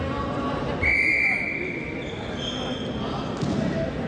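Referee's whistle blown once, a steady blast of about a second that starts the wrestling bout, followed by a shorter, higher-pitched whistle, over background voices.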